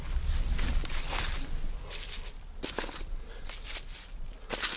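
Dry straw mulch rustling and crackling under hands as garlic cloves are set into the bed, with irregular sharp crackles.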